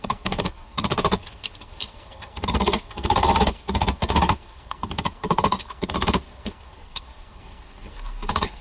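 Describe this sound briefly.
Steel parts of a CV joint clicking and clacking against each other as they are worked by hand in a bench vise during a rebuild. The clicking comes in two spells of rapid, uneven clicks.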